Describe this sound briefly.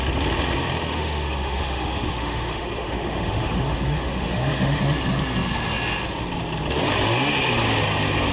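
Snowmobile engine running under way, its pitch rising and falling with the throttle.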